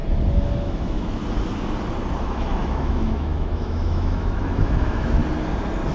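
Steady low engine rumble with a hum, with a brief knock near the end.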